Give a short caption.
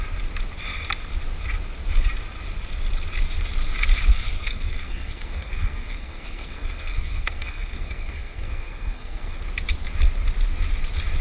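Wind and riding noise on a helmet-mounted camera during a fast mountain bike descent on a dirt singletrack: a low rumble that swells and falls, with a few sharp clicks and rattles from the bike over bumps.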